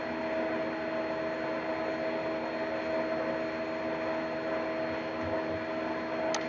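Steady electrical hum with a faint hiss, the background noise of a desk microphone, with one short keyboard click near the end.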